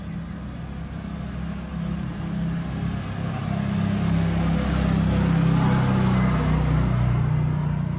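A motor vehicle passing on the road, its engine hum and tyre noise growing louder to a peak about halfway through and then fading.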